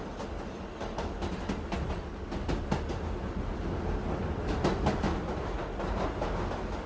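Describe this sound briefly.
New York City subway train in motion.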